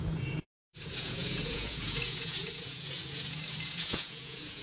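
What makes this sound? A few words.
pressure cooker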